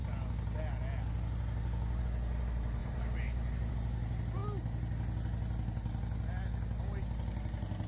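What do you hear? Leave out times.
Harley-Davidson 121 cubic-inch V-twin idling steadily through Rinehart slip-on mufflers with a deep, even rumble, extremely loud for slip-on mufflers.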